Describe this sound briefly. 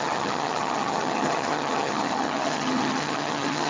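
Automatic can seaming machine and its can conveyor running: steady, loud machine noise with no let-up.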